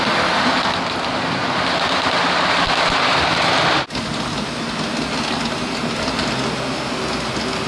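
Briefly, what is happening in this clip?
HO-scale model train running on the layout's track: a steady rushing hiss of motor and wheels with light clicks.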